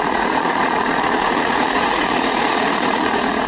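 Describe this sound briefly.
Antonov An-22's Kuznetsov NK-12MA turboprop engines with contra-rotating propellers running steadily while the aircraft stands still, an even drone with a held whine.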